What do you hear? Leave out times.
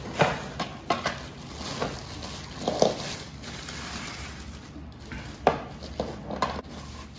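Plastic packaging rustling as a handheld stick vacuum cleaner is unwrapped, with its plastic body and floor brush clicking and knocking as they are handled and set down on a hard floor.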